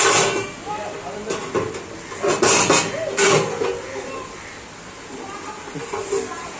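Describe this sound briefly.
Thin galvanized sheet-metal box being handled.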